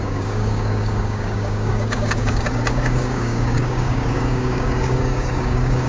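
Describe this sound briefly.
Nissan 240SX's engine running at fairly steady revs, heard from inside the cabin as the car slides on snow.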